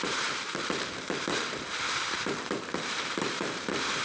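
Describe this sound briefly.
Fireworks display.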